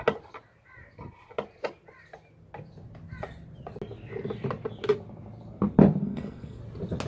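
Screwdriver turning out screws from a plastic blender base, with scattered clicks and knocks of the tool and the plastic housing being handled. A louder knock about five and a half seconds in as the screwdriver is laid on the plastic table. Crows caw in the background.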